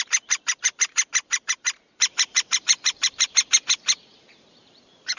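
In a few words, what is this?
woodpecker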